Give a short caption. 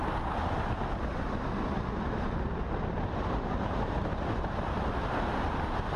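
Steady loud wind rushing over the microphone of a camera riding on a moving steel wing roller coaster train, mixed with the train's running noise on the track.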